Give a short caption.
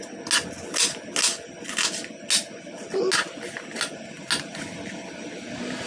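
Kitchen knife chopping an onion on a plastic cutting board.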